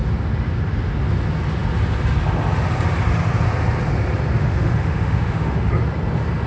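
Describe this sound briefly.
Steady low road and engine rumble inside a car's cabin at motorway speed. The tyre and wind hiss swells up and fades several times as other traffic goes by.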